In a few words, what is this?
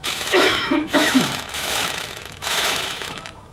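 beans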